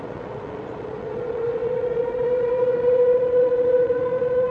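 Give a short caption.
Outdoor warning sirens sounding the attack signal, led by the nearest, an ASC T-128.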